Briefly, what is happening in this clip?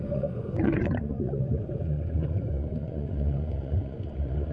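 Underwater scuba breathing.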